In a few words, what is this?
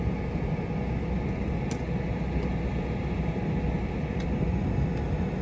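aircraft engine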